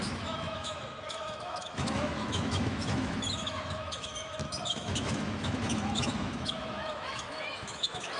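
A basketball being dribbled on a hardwood court during live play, a series of sharp bounces, mixed with players' voices calling out.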